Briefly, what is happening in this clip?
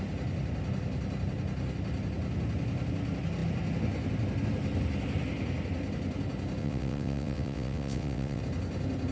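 Vehicle engine running in slow stop-and-go traffic, heard from inside the vehicle.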